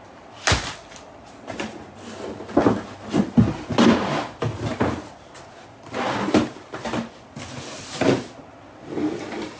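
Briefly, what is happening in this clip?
Scattered knocks, clacks and short rustles of objects being handled and set down in a small room.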